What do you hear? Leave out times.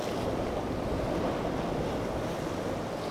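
Wind buffeting the microphone over waves and surf, with a motorboat running through the chop beneath it.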